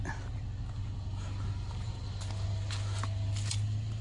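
Pickup truck engine idling with a steady low hum. Near the end there is a single sharp click as a magnet snaps onto a metal chair frame.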